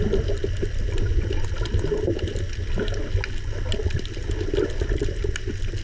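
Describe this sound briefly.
Underwater ambience recorded with the camera submerged on a shallow coral reef: a steady muffled low rumble of water moving around the camera, with scattered crackling clicks throughout.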